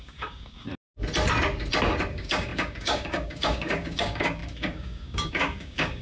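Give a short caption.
Hand-pumped hydraulic shop press being worked against a differential housing.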